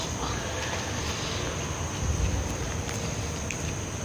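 Crickets chirping in a steady high drone, with the low rumble of the phone being handled and a sharp click about three and a half seconds in.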